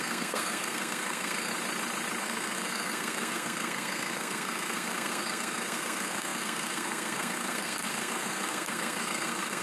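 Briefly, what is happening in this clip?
Vehicle engine idling steadily, with a few faint knocks.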